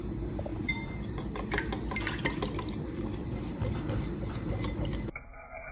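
Wire whisk beating eggs and milk in a glass bowl: a faint, quick run of light clicks as the wires strike the glass, fading out near the end.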